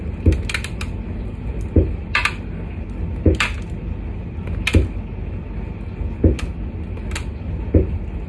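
Scissors snipping through the green coating at the edge of a cake popsicle, trimming it: short sharp clicks roughly a second apart, some in quick pairs.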